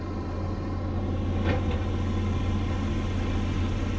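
Heavy diesel construction equipment engine running steadily with a low drone, with one short knock about one and a half seconds in.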